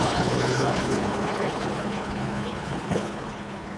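Road traffic: a motor vehicle's engine running with a steady low hum that grows gradually quieter over the few seconds.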